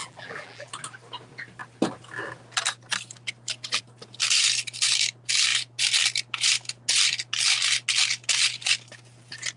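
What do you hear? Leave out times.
Hands rummaging through a box or drawer of small parts.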